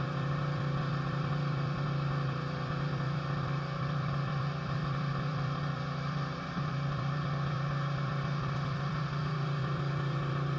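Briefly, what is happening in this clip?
Pressure washer's engine running steadily under load, with the hiss of the high-pressure water spray on the driveway.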